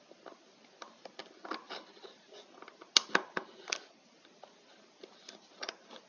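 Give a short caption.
Irregular light taps and ticks of rain and wet snow drops striking a window pane.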